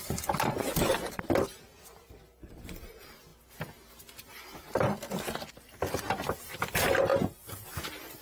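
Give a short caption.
Irregular handling noises: rubbing, knocks and clatter as gloved hands work plastic drain hoses and tools in a cramped kitchen sink cabinet.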